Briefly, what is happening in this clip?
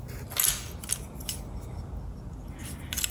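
Plastic fuel injector wiring connectors being released, handled and pushed together by hand: scattered sharp plastic clicks as the locking tabs unlatch and latch.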